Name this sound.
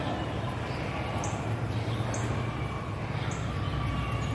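animal calls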